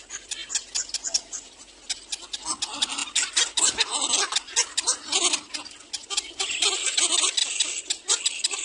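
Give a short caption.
Cormorant nesting colony.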